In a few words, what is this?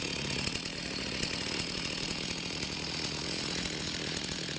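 chainsaw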